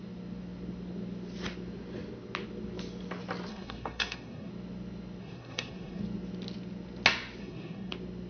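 Handling noise from a smartphone held and moved in the hand: scattered light clicks and rustles, the loudest a sharp knock about three quarters of the way through, over a steady low hum.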